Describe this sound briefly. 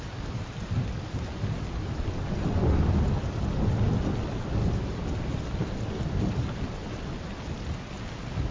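Heavy rain falling steadily, with low rumbles of thunder swelling and fading several times.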